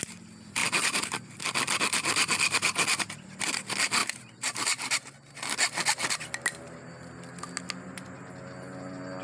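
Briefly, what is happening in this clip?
Pruning saw cutting through a bamboo pole in quick back-and-forth rasping strokes.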